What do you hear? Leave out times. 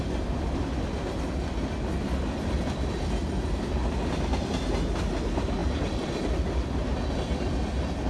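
Freight cars of a passing mixed freight train rolling by close at hand: a steady, loud rumble of steel wheels on the rails that holds throughout.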